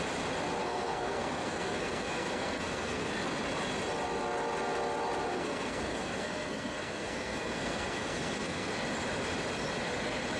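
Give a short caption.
Coal hopper cars of a CSX freight train rolling past at speed: a steady rumble and clatter of wheels on rail.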